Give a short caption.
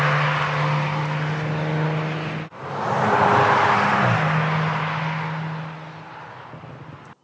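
Audi RS 4 Avant's V6 biturbo engine running as the car drives, holding steady notes that jump to new pitches several times.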